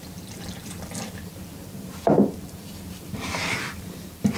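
A spoon stirring wet bread dough in a bowl, with a few soft scraping strokes and one sharp knock about two seconds in.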